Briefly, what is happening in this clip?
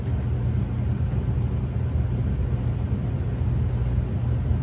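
Steady low hum with a faint hiss of background room noise.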